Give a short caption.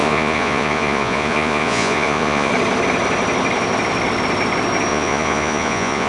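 Class 14 diesel-hydraulic shunter's Paxman Ventura V6 diesel engine running.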